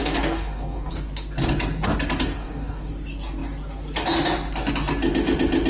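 JCB backhoe loader demolishing a brick wall: its diesel engine runs steadily under the knocks and clatter of the arm working at the masonry, with a sharp knock about one and a half seconds in and a burst of clattering near five seconds. Toward the end the engine gets louder with a fast, even throb.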